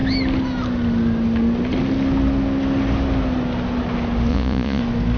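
Motorboat engine running at a steady speed, a low hum that wavers a little in pitch, with wind and water noise around it.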